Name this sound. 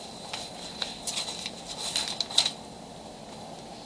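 taps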